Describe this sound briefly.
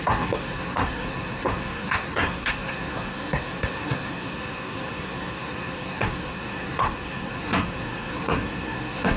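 Repeated sharp blows of a hand tool striking wood.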